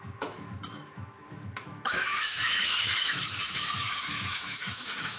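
Espresso machine steam wand opened into a stainless steel pitcher of milk about two seconds in: a sudden loud, steady hiss as the milk is steamed for latte art. A few light clicks come before it.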